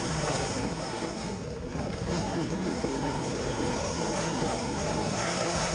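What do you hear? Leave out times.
Dirt Super Late Model race car's V8 engine at racing speed, heard from inside the cockpit.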